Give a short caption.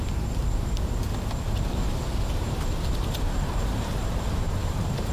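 Steady low rumble of wind on the microphone.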